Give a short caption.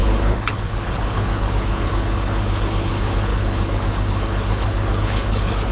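Crane truck's engine running steadily while the crane is worked.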